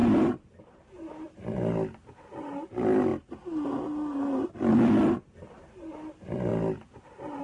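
Rhinoceros calling: a quick series of about ten loud calls, several with a pitch that dips and rises, and one held longer about four seconds in.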